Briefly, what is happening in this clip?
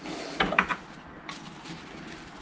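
A cloth rag rubbing and wiping small, greasy metal parts of a motorcycle gear-shift toe peg, faint and irregular, with occasional light clicks as the parts are handled.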